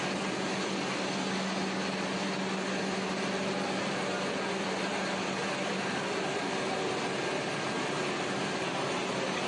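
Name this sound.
winding machine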